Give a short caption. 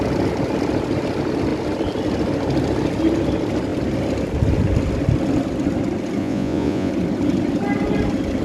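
Several electric pedestal and table fans running together: a steady whir of motors and blades.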